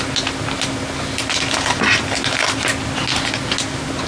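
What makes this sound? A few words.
plastic packaging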